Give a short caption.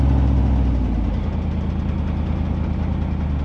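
Truck engines running under heavy load as the rat rod tow rig pulls a stuck Kenworth diesel dump truck free, their pitch rising and falling again and again as the throttle is worked.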